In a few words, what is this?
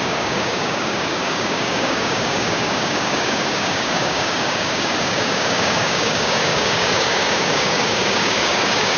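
river rapids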